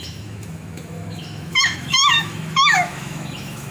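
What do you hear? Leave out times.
Puppies yelping and whining during rough play.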